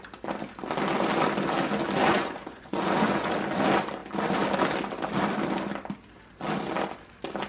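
Worms and goat manure being tipped from a plastic bucket into a compost bin lined with shredded paper, then scooped out by hand: a rustling, scraping noise that comes in several stretches with short pauses between them.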